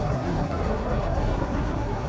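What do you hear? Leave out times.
Steady rushing noise from a heritage steam train standing at the station platform.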